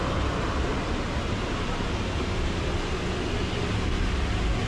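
Steady low rumble of outdoor city background noise, with no distinct events standing out.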